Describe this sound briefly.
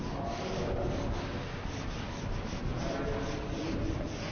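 Chalkboard duster rubbed back and forth across a blackboard, wiping off chalk writing in repeated scrubbing strokes.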